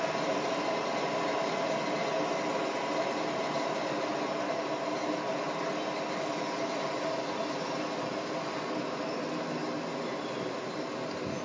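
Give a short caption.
SBB passenger coaches hauled by a red Re 4/4 electric locomotive rolling slowly along the track, the wheels squealing in steady high tones over the rumble of the train.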